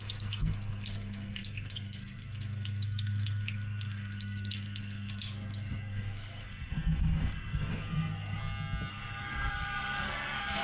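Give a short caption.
Sea-Doo OEM bilge pump's small electric motor humming steadily while pumped water splashes out of the hull's outlet by the jet pump.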